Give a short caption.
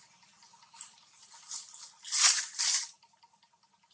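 Dry leaf litter rustling and crackling as monkeys move on it.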